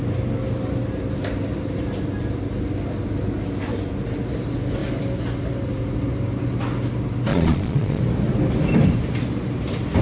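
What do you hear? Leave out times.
Cabin sound inside a Kawasaki–Nippon Sharyo C751B metro train car: a steady low hum with faint high whines.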